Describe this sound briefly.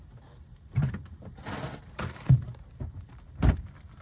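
Household handling sounds: about five separate knocks and thumps, with rustling between them, as a door is worked and a plastic bag of frozen soup vegetables is taken out.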